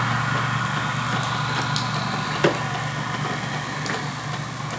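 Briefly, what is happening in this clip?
A small engine running steadily, a low even hum that grows gradually fainter.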